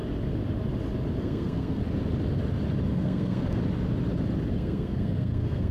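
Motorcycle ridden at a steady, moderate speed on a town street: a steady low rumble of the engine, mixed with road and wind noise on the microphone.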